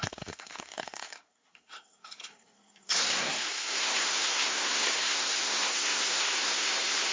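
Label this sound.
air blow gun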